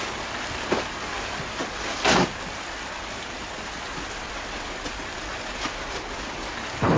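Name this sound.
rain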